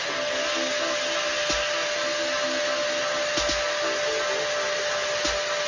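Tefal Air Force cordless vacuum, used handheld with a crevice nozzle, switching into boost mode: its motor whine rises in pitch right at the start, then holds steady at the higher speed while it sucks up chili flakes. A few faint ticks come through the steady whine.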